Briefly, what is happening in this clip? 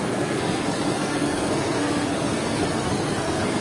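Floodwater rushing down a dam spillway chute from an open gate, heard from the spillway's edge: a loud, steady, unbroken rush of water.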